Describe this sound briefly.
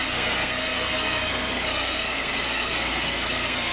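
Band sawmill running and cutting lengthwise through a large log: a steady, loud rush of the saw blade in the wood over the machine's running motor.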